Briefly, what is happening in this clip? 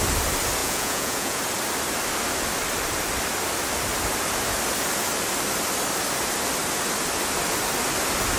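Wind rushing steadily through trees and heath, with low buffeting of wind on the microphone.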